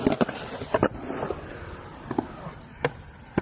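Skateboard on a concrete skatepark: polyurethane wheels rolling over the concrete, with about eight sharp, irregular clacks and knocks of the board hitting the ground and the coping.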